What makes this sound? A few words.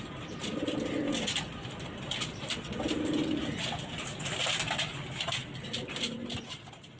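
pigeon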